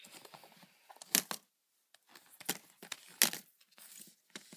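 Handling noise: a series of sharp clicks and knocks as hard objects, plastic game cases and a box, are moved about right next to the recording device. The two loudest knocks come about one and a half seconds in and just past three seconds.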